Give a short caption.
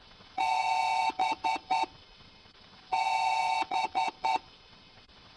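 PC BIOS power-on beep code from the computer's speaker, heavily pitch-shifted and distorted.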